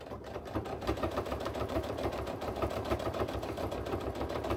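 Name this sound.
sewing machine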